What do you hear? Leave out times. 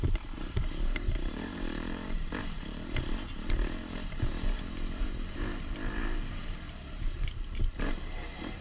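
250 SX two-stroke dirt bike racing on a motocross track, its engine revving up and dropping back again and again, with occasional knocks and clatter.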